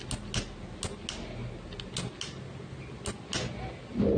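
Plastic push button on an LED headlamp clicking in pairs, press and release, four times about a second apart as the lamp is cycled through its spot-light modes. A short louder rustle of handling near the end.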